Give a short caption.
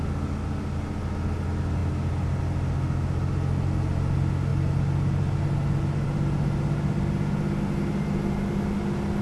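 MAN NL 202 city bus's diesel engine and Renk automatic gearbox running under way, its low engine note changing in steps a few times.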